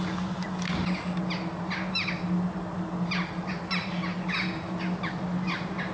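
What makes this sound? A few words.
animal calls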